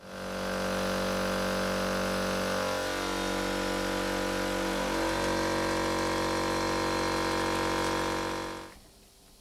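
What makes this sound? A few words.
motor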